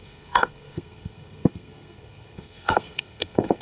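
Computer keyboard keystrokes: a single sharp key click under half a second in, then a run of quick key clicks near the end as text is typed.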